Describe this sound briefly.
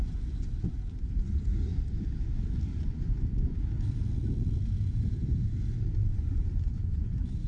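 Steady low rumble of city traffic mixed with wind buffeting the microphone of a chest-mounted action camera on a moving bicycle.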